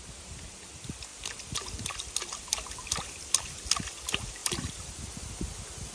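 Small drips and light splashes in pond water: a quick run of about a dozen sharp little plinks between about one and four and a half seconds in, over a low rumble.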